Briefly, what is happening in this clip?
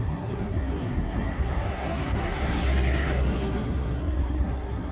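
Street traffic passing close by.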